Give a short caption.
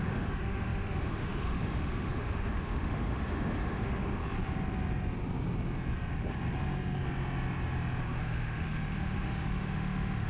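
Ducati 959 Panigale's L-twin engine running hard at road speed under heavy wind rush on the camera.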